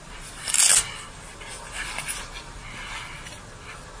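The hook-and-loop strap on a child's protective pad is ripped open once about a second in: a short, loud rasping tear that cuts off sharply. Faint rustling of the pad being handled follows.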